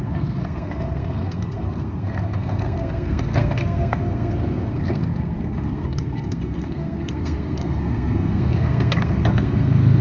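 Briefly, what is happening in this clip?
Two cats eating dry kibble from a plastic container.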